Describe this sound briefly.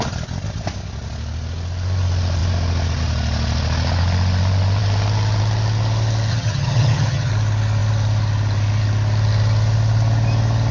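King Tiger (Tiger II) tank's Maybach HL230 V12 petrol engine running hard.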